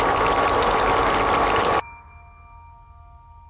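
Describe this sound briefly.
Potato fries deep-frying in hot oil in a pan: a steady sizzle with small crackles and a thin steady tone underneath.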